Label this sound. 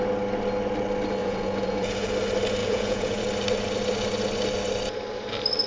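power tool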